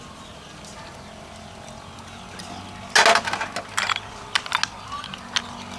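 Snail shells clacking against one another and the metal colander as they are handled, with a loud burst of clacks about two and a half seconds in, then a few sharper single clicks.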